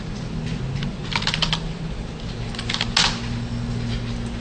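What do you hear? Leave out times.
Typing on a computer keyboard: irregular keystrokes, some in quick runs.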